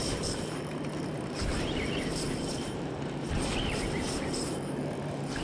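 Spinning reel being cranked: a whir of gears with rapid light clicks, and two sharp knocks about one and a half and three and a half seconds in.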